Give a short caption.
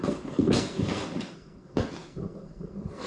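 Handling noises from camera gear being unpacked and fitted together: irregular rustling, light knocks and clicks.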